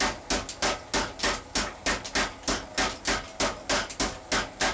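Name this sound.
power hammer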